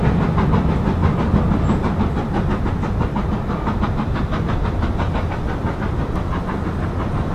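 BR Standard Class 5MT steam locomotive 73082, a two-cylinder 4-6-0, working a train up the bank with a quick, even exhaust beat, the sound steadily fading as it draws away.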